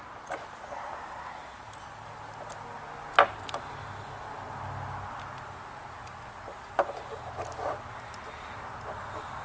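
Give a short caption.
Small metal parts of a model steam engine connecting rod clicking and clinking as they are fitted together by hand with a hex key and pin. The clicks are sparse and short.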